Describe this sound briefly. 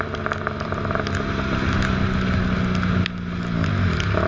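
Motorcycle engine running under way, its pitch climbing and dropping as the rider accelerates, shifts and eases off, and holding steady through a long middle stretch, with a steady rush of wind and road noise.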